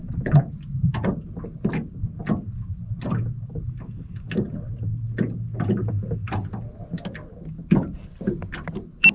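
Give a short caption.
Scattered clicks and knocks from gear handled aboard a small fishing boat, over a steady low hum.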